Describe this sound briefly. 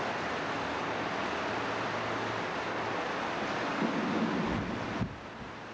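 Steady hiss of background noise on an old camcorder recording.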